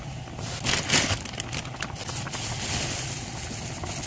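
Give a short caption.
Budae-jjigae (Korean army stew) cooking in a pot.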